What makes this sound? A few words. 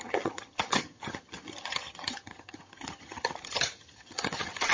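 candy wrapper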